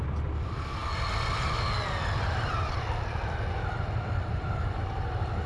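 Electric fishing reel's motor winding line on a heavily bent rod: a whine that falls in pitch over about two seconds, holds low, then rises again near the end, over a steady low rumble.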